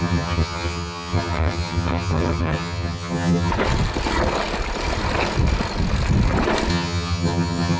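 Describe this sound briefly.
Mountain bike rolling downhill over loose gravel and rocks: tyres crunching over stones and the bike rattling and clicking over bumps.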